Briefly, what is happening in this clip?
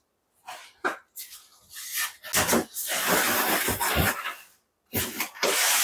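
Flattened corrugated cardboard boxes being handled and packed into a large cardboard box.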